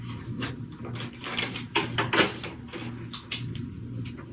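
Alcohol swab wiping down handheld plastic medical equipment and its cable: a run of short, uneven rubbing and scrubbing strokes with light plastic handling noises, over a low steady hum.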